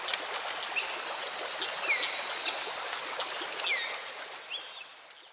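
Water flowing in a stream with a steady rushing sound, and birds calling over it in short sweeping chirps; it fades out near the end.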